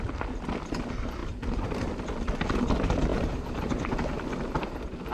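Mountain bike rolling over a rough dirt trail: tyres on loose stones and the bike rattling, with many irregular clicks and knocks over a low wind rumble on the helmet camera.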